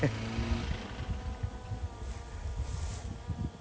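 Ford Focus engine running steadily at wide-open throttle at a distance, the car stuck in mud, with wind rumbling on the microphone.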